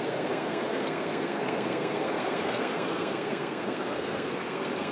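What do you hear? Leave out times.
Chenab River white water rushing over and around boulders in a shallow rapid: a steady, even rush of water.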